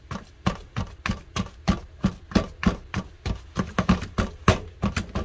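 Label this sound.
spoon and bowl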